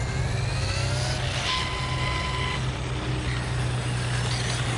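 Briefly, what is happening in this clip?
Losi Promoto-MX RC dirt bike's brushless electric motor and chain drive whirring on asphalt, the whine rising and falling as it speeds up and slows through turns, with mechanical rattles.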